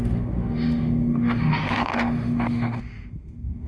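Footsteps scraping and clicking on a concrete path strewn with debris and broken glass, over a low outdoor rumble and a faint steady hum. The sound drops away suddenly about three seconds in.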